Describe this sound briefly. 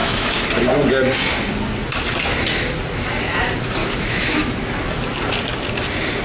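Paper nugget bags and wrappers crinkling and rustling in short bursts as hands dig into them, over steady restaurant background noise with faint murmuring voices.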